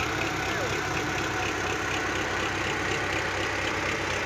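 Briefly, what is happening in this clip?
Tractor diesel engine idling steadily, with people's voices over it.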